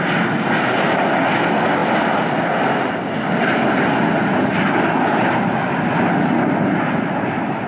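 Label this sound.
jet airliner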